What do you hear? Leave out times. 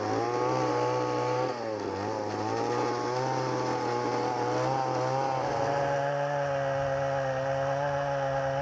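Two-stroke chainsaw running at high revs as it carves into a silver maple trunk.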